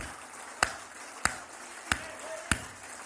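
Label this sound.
applause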